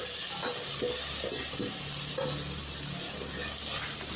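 Chopped greens tipped from a steel bowl into a hot cooking pot and sizzling, with several short knocks and scrapes of the bowl against the pot in the first couple of seconds.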